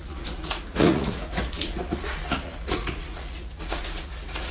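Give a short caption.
Cardboard box flaps and clear plastic packaging being handled, rustling and crinkling, with scattered knocks and taps from parts being unpacked, over a low steady hum.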